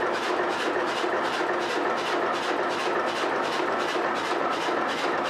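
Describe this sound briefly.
1925 Brons two-cylinder 40 hp engine running steadily, its strokes and valve gear making a fast, even rhythmic knock at a constant level.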